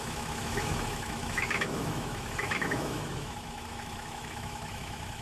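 Nissan Safari six-cylinder diesel engine idling with its fuel injector pipes fitted in the wrong firing order. Two brief higher-pitched rattles stand out about one and a half and two and a half seconds in.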